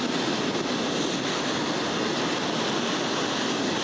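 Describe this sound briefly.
Freight train of tank wagons passing close by at speed.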